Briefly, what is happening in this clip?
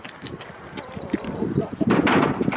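A goat's muzzle close up at the microphone: small clicks and rubbing noises.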